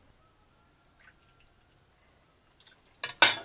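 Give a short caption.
A stainless-steel spoon clinking against a steel wok, bowl and plate while soup is scooped into a small bowl.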